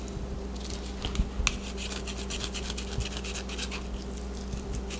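Fillet knife cutting down the side of a peacock bass on a plastic cutting board: a run of faint scratchy strokes as the blade works through the scales and flesh, with one sharper click about one and a half seconds in. A steady low hum runs underneath.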